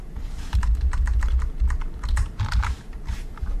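Typing on a computer keyboard: an irregular run of quick keystrokes.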